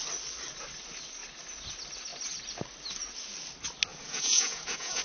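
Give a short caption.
Alaskan Malamutes and another dog playing at close range: panting and scuffling.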